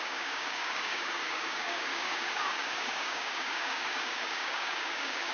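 A waterfall rushing: an even, unbroken hiss of falling water.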